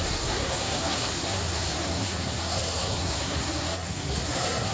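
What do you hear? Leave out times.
Seawater surging and foaming against the steel side of a loaded coal barge: a loud, steady rushing with a deep rumble underneath.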